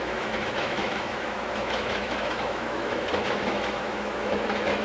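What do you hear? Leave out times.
HO-scale model train running on its track: the locomotive's small electric motor whirs steadily while the wheels click irregularly over the rail joints.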